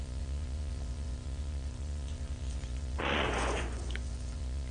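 Steady low electrical hum on the recording, with a short rustle about three seconds in.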